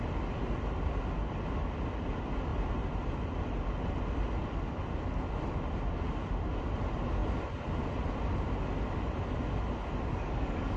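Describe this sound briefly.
Steady road and engine noise of a car being driven, a continuous low rumble.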